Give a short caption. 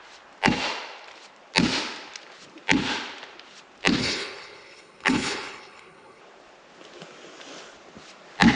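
Poll of a five-pound axe driving plastic felling wedges into the back cut of a standing pine.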